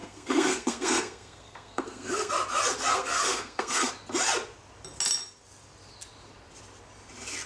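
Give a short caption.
Hand tool worked back and forth on the wood of a stringed instrument in a luthier's workshop.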